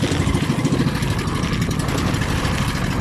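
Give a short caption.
Small outrigger fishing boat's engine running steadily while underway, a low, even rumble.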